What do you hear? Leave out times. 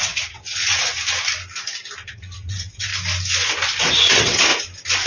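Thin plastic packaging bag crinkling and rustling in irregular bursts as the cistern's float valve with its orange ball is handled and unwrapped from it.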